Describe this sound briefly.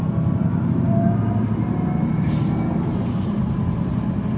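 Solaris Urbino 12 III city bus standing with its DAF 9.2-litre six-cylinder turbo diesel idling, the diesel clattering at low revs.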